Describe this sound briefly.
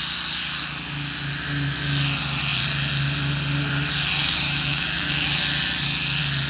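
Concrete poker vibrator running steadily, its drive unit humming while the needle on its flexible shaft buzzes in fresh concrete, with a high whine that comes and goes.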